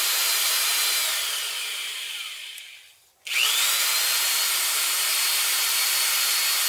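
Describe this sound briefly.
Scattered light clicks and taps of small metal parts being handled.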